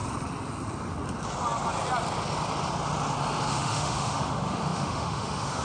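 Steady hum of city traffic, with a faint voice briefly about one and a half seconds in.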